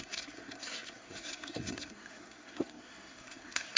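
Footsteps on grass and the rustle of gear, broken by a few sharp clicks, the sharpest about three seconds in and twice near the end.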